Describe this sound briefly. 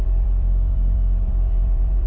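Skid steer's diesel engine running steadily at about 1,300 rpm, heard from inside the cab, with a low drone and a steady whining tone over it.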